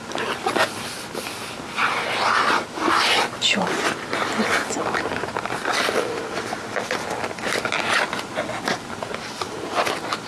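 Fingers handling and opening a small cardboard carton of chest rub: scratchy rustling of the carton, then a run of sharp cardboard clicks and taps as the end flap is worked open, the loudest just before the end.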